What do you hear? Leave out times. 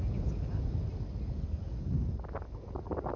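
Low rumble and wind buffeting on the microphone from a vehicle driving on a dirt road.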